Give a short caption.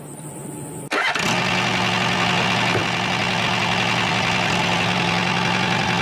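Engine sound of a homemade mini toy tractor running steadily.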